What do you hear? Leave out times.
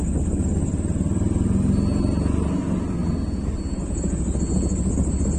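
An engine running steadily with a low rumble.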